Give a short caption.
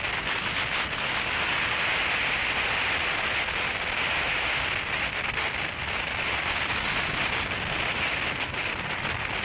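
Wind rushing over the microphone of a camera mounted on a moving motorcycle, with the engine underneath.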